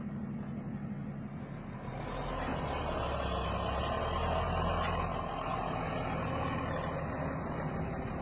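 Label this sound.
truck engine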